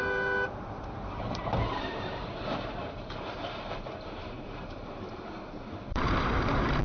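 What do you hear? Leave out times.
A car horn honks in about six short blasts.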